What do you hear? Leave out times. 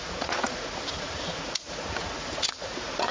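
A steady rush of a small stream, with scattered sharp knocks and clicks as rocks and sticks are handled and set around a fire pit.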